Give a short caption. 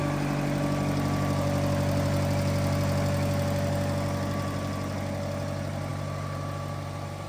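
New Holland L-35 skid loader's air-cooled four-cylinder Wisconsin engine idling steadily, its level slowly swelling and fading.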